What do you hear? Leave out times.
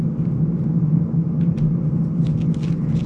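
Small irregular clicks and rustles from a precision screwdriver backing out screws and hands handling a ducted FPV drone's plastic frame, over a steady low hum.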